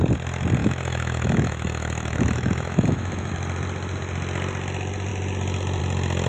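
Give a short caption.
Fiat 640 tractor's diesel engine running under load while it pulls a chisel plough through the soil, with scattered knocks and rattles.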